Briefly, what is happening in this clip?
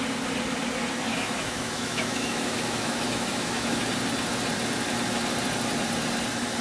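Okamoto OGM-820UST universal cylindrical grinder running, its OD grinding wheel spinning, giving a steady, even hum.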